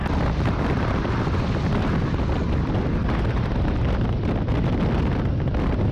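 Loud, steady wind noise buffeting the microphone of a camera on a moving motorcycle at road speed, with the rush of the ride underneath.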